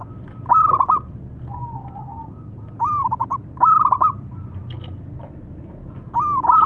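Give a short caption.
Zebra dove (perkutut) cooing.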